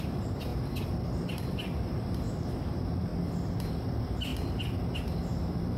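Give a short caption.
Outdoor insect and bird ambience: a steady high insect drone with short bird chirps in small groups of two or three, over a steady low rumble.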